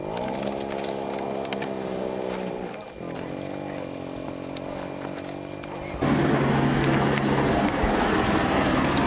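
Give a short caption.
An engine running steadily.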